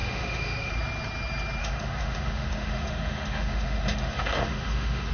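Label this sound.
diesel engine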